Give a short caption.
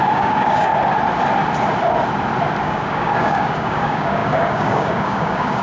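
Steady running noise of an E5 series Shinkansen at speed, heard inside the passenger cabin: a constant low hum under an even rushing noise.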